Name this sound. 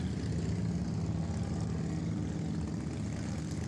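motorcycle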